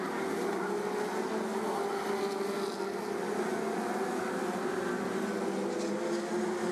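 BriSCA F2 stock car engines running as several cars race round the oval: a steady mix of engine notes that rise and fall slowly in pitch.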